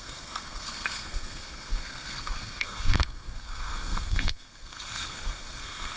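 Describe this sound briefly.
River water sloshing and splashing as buckets are scooped through the shallows and thrown over an elephant.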